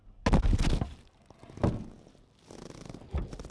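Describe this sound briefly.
A video camera toppling over.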